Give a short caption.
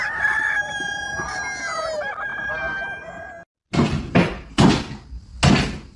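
Chickens clucking and calling with pitched, gliding cries.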